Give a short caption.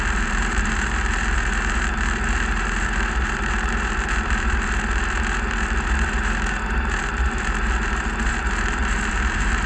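Steady engine and tyre noise inside a vehicle driving on a snow-covered road, with a constant low hum.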